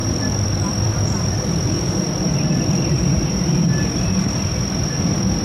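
Steady high-pitched drone of insects singing, over a low, uneven rumble.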